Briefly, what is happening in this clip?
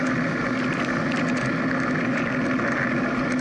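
Steady running noise of a moving vehicle, with a constant low hum and wind on the microphone.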